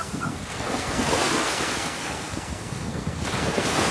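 Small waves washing up onto a sandy beach and drawing back, the hiss swelling and fading twice, with wind buffeting the microphone.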